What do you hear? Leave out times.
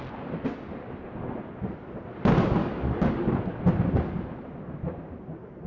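Thunder.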